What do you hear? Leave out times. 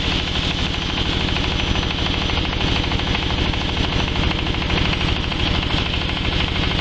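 Belt-driven stainless steel hammer mill running steadily, a loud, dense rattling whir from its spinning hammers and rotor as it grinds.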